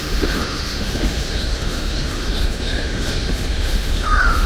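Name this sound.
bird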